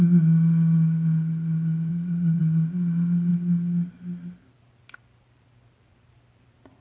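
A woman humming long, steady notes with closed lips, the pitch stepping down once and then back up, trailing off a little over three and a half seconds in. After that it is near silence, with a faint click and a soft breath near the end.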